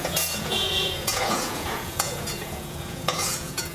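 A spatula scrapes and knocks around a metal kadai, about once a second, as fried potato pieces are scooped out. Hot mustard oil sizzles steadily underneath.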